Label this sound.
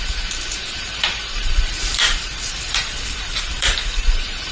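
keyboard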